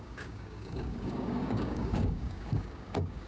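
Handling noise and knocks from the van's doors and body: a sharp thump about halfway through and two lighter knocks near the end, over a steady low rumble.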